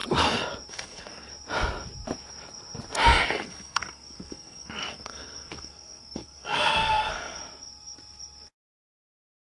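Night insects trilling at a steady high pitch, with a few short rustles close by. The sound cuts out abruptly near the end.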